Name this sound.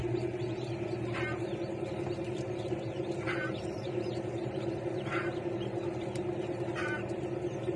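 chick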